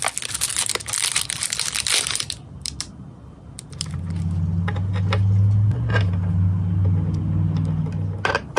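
Thin plastic packaging crinkling and tearing as a metal drawer pull is unwrapped. About four seconds in, a low steady hum starts and runs for several seconds, followed by a few small sharp clicks near the end.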